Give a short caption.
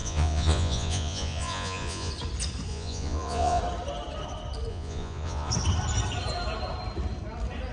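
Basketballs bouncing on a hardwood gym floor in repeated dribbling thuds, echoing through a large hall.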